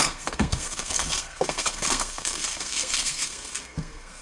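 Cardboard trading-card blaster boxes being handled on a table: irregular scuffs, light knocks and crinkling of the shrink-wrap as one box is pushed aside and the next picked up.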